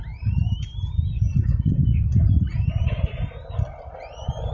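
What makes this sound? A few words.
kite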